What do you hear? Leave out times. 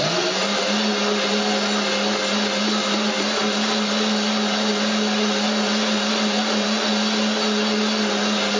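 Countertop blender motor blending cucumber purée in bursts.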